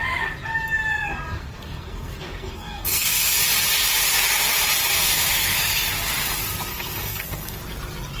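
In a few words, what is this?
rooster, sizzling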